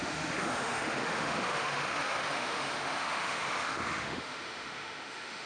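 A city bus passing on the street among traffic, heard as a steady rushing noise that swells and then fades about four and a half seconds in.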